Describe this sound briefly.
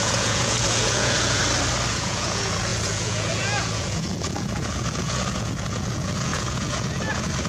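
Off-road 4x4 engine running and revving on a dirt course.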